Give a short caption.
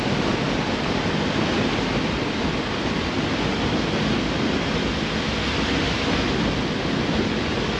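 Vehicle driving along a road at speed: a steady rush of wind and road noise with a faint steady engine hum underneath.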